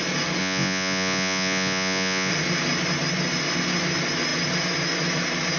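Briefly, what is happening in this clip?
X8 multicopter's electric motors and propellers running in steady flight, heard up close from the camera on board: a constant whirring drone with several steady high whines laid over it.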